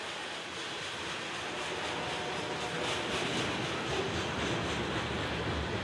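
A grain train's covered hopper cars rolling past: a steady rumble and rattle of steel wheels on rail, with clicking of wheels over the rail joints, growing a little louder toward the end.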